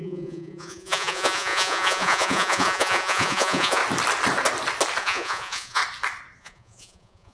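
Congregation applauding: dense clapping starts about a second in and thins out to a few last claps near the end.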